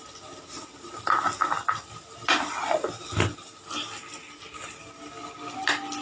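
Several light clicks and knocks as the plastic lid of a steel mixer-grinder jar is handled and pressed into place, with a faint steady hum underneath.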